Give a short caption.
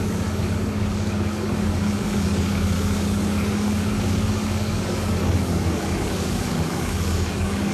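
Large industrial wood grinder running steadily: its diesel engine holds a steady low drone, with a broad noise of the machine working over it.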